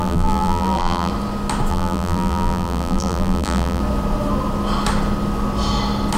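Scattered single clicks from working a computer, a second or two apart, over a faint steady electrical hum.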